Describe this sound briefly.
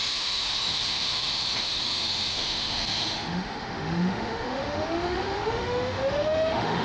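Ikarus 280 articulated bus heard from on board.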